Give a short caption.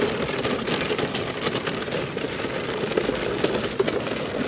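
The hard plastic wheels of a child's pedal tractor and its long train of toy trailers rolling over a gravel track, making a steady rough noise.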